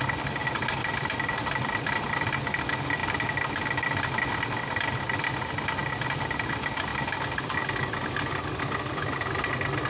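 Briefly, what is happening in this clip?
Stone flour mill (chakki) grinding grain, the millstone turning with a steady hum and a fast, continuous clatter.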